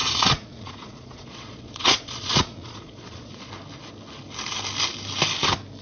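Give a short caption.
Soap-soaked sponge ripped apart by hand.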